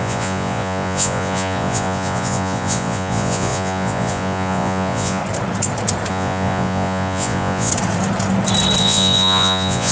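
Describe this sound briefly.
Light, irregular clicks and taps, many singly and a few in quick runs: a rose-ringed parakeet's beak and claws on a plastic crate.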